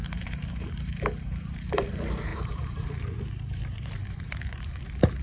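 A wooden spoon stirring thick curry in a clay pot, with a few sharp clicks and knocks of the spoon against the pot, the loudest about five seconds in, over a steady low rumble.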